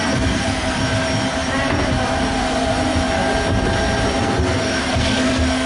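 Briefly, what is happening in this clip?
Tineco cordless wet-dry floor cleaner running steadily with a constant motor hum and whine as it is pushed over hardwood, with a few light knocks.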